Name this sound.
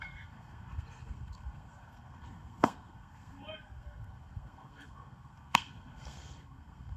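baseball glove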